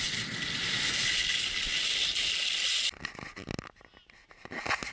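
Skis hissing and scraping over packed snow on a fast downhill run, steady and loud, cutting off abruptly about three seconds in; afterwards only faint scrapes and clicks.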